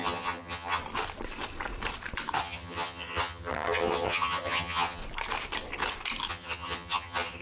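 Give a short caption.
Close-up chewing and crunching of spicy napa cabbage kimchi and rice, with a run of wet mouth clicks and short crunches. A wooden spoon scrapes and clacks against the rice bowl now and then.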